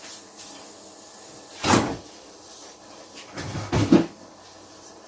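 A kitchen cupboard door being opened and shut: one sharp knock about one and a half seconds in, then a short cluster of knocks and clatter near four seconds.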